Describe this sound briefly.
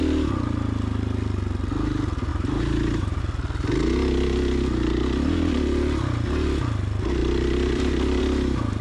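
KTM 500 XCF-W dirt bike's single-cylinder four-stroke engine running as it is ridden, throttle opening and closing.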